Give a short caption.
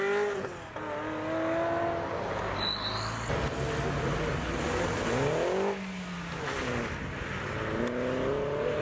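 Sports car engines revving hard as several cars accelerate away one after another, among them a Porsche 911 and a Ferrari. Each engine note climbs steeply in pitch and dips back at the gear changes.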